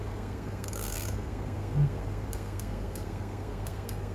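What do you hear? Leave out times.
Shimano Sephia BB C3000SDH spinning reel cranked slowly by hand.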